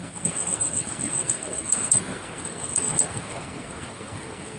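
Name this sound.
click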